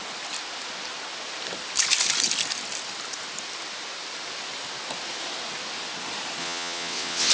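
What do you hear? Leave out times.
A hooked fish thrashing and splashing at the surface beside a kayak, in three short bursts, over a steady wash of sea water.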